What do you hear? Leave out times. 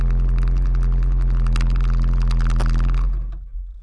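Honda XRV750 Africa Twin's V-twin engine running under way, mixed with heavy wind buffeting on the bike-mounted microphone.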